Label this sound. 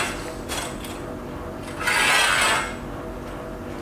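metal pipe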